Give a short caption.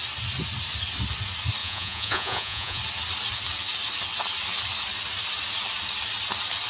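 Beef cubes and chopped garlic sizzling in oil in a nonstick frying pan, a steady frying hiss.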